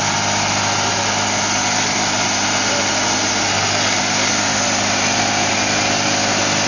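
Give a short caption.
New Holland 3630 tractor's diesel engine running steadily while it drives a PTO mini round baler gathering sugarcane bagasse.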